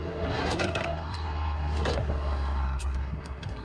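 Light clicks and scrapes as a freshly landed largemouth bass is handled in a small boat, over a steady low rumble.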